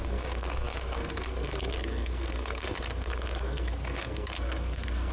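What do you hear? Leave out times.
Plastic Rubik's cube being turned, its layers clicking and clacking in quick irregular runs.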